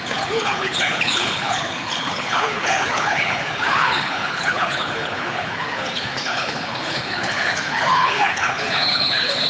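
Indoor basketball game sounds: a basketball bouncing and sneakers squeaking on the court over a steady hubbub of voices echoing in a large gym.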